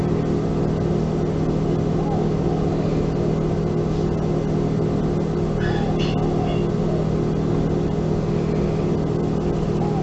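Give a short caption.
A steady low background hum.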